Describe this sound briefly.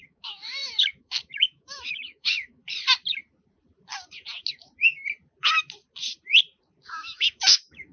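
Male budgerigar chattering: quick irregular runs of short chirps, whistles and warbled notes, with brief pauses between them.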